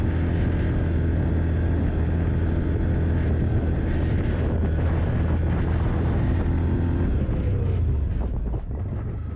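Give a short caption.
Quad ATV engine running steadily under way.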